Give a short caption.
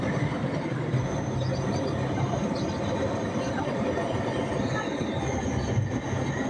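Hose-fed gas soldering torch burning with a steady rushing hiss as it heats the cracked seam of an old radiator's lower tank to melt solder into it.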